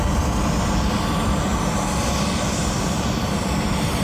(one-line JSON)
{"title": "Spremberg, Germany - Welcow Süd mine - distant work and atmosphere", "date": "2012-08-24 15:56:00", "description": "Watching work on a giant excavating machine. It is a mystery what they are doing.", "latitude": "51.58", "longitude": "14.28", "altitude": "105", "timezone": "Europe/Berlin"}